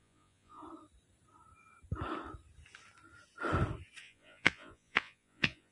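A hiker panting heavily on a steep climb, a few long labored breaths, followed by four sharp clicks or taps about half a second apart, the loudest sounds.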